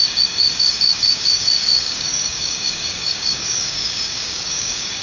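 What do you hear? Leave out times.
Insects calling.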